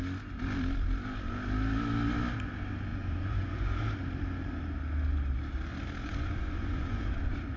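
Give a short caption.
Dirt bike engine running on a rocky trail, its revs rising and falling with the throttle, over a heavy low rumble.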